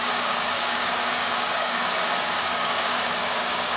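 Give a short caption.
Iseki ER470 combine harvester running steadily while it harvests rice.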